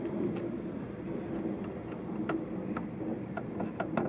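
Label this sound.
car hood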